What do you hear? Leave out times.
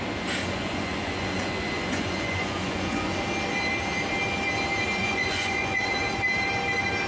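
Passenger train pulling away from the platform, its coaches rolling slowly past with a steady rumble and a few sharp knocks.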